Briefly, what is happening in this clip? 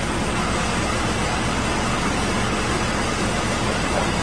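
A 2009 Chevrolet Malibu Hybrid's 2.4-litre four-cylinder engine idling steadily, at about 545 rpm.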